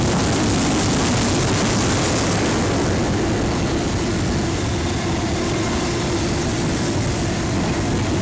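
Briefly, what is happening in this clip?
Freight train of double-stack container cars rolling past, a loud, steady rumble and rush of steel wheels on rail.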